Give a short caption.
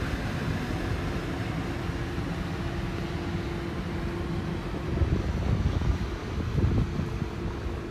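Outdoor city ambience at night.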